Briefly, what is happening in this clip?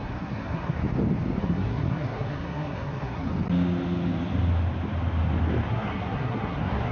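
Road traffic passing close by, heavy diesel vehicles such as buses among it, engines running.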